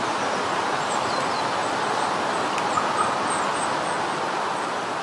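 Steady outdoor background hiss with a few faint, high bird chirps.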